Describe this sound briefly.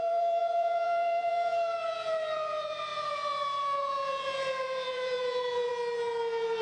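Federal Signal 2001-DC twelve-port rotating civil defense siren sounding loudly.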